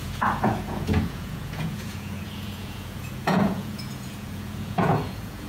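Mugs and cups being set down in a wooden kitchen cupboard: a handful of short clinks and knocks, the loudest about three seconds in.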